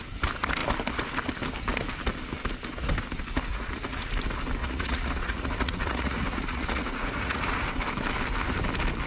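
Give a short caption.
Mountain bike descending a rocky trail: knobby tyres crunching over loose rock and gravel, with the bike rattling over the bumps.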